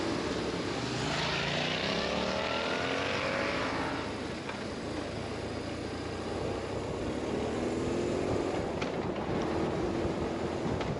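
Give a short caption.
Heavy wind rush on the camera's microphone while riding a BMW R 1150 RS, with the bike's flat-twin boxer engine running underneath.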